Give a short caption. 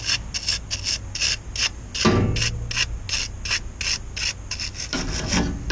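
Rapid, repeated scraping of a knife blade along a dark ribbed strip taken from a window, with short pauses, later turning to scrubbing with a small brass wire brush.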